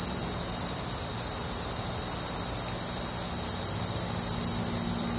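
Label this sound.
insects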